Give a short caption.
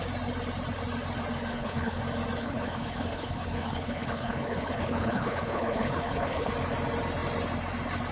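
Crane truck's engine running steadily at idle.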